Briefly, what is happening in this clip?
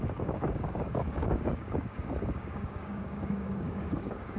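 Wind buffeting a handheld phone's microphone outdoors.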